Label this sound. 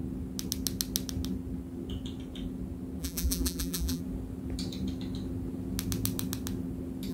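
cockatiel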